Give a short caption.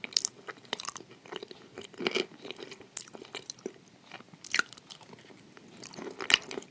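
A person chewing a mouthful of food right at the microphone.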